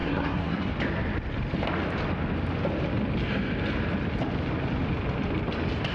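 Loud, steady rumbling noise with scattered faint clicks.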